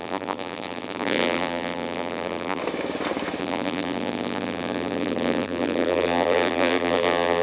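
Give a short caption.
Kawasaki KLF400 quad's single-cylinder four-stroke engine revving up and down as it is ridden, its pitch rising and falling repeatedly.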